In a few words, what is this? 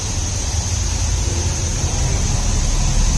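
rumble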